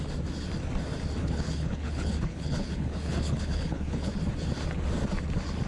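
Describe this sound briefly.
Wind rushing over the microphone and mountain-bike tyres rolling over gravel at speed, a steady low rumble, with frequent small clicks and knocks from the bike going over the rough surface.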